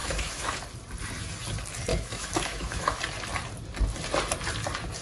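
Browned gram flour (besan) sizzling in a pot as sugar syrup is stirred into it, with a spoon scraping the pot several times at irregular moments.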